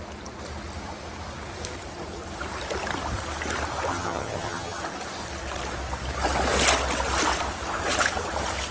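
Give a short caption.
Wind buffeting the microphone over the wash of a river in the rain.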